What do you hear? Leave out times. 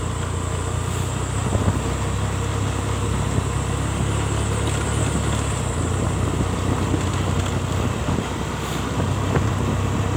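Motorcycle engine running while riding on the road, with steady road and wind noise. The engine eases off a couple of times and picks up again, and a few short knocks come through.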